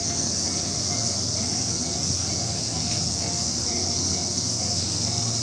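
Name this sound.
level crossing bell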